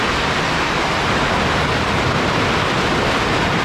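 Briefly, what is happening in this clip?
Ocean surf washing onto a sandy beach, a steady rush of breaking waves.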